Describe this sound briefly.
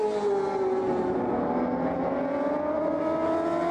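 Several road-racing motorcycles running at high revs through a corner. Their engine notes overlap and rise and fall in pitch the whole time.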